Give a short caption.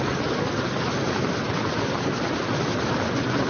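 Brown floodwater rushing in a steady, loud torrent, with a wheel loader's diesel engine running as the machine pushes into the flow.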